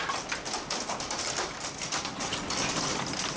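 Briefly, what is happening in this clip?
Hailstorm with heavy rain.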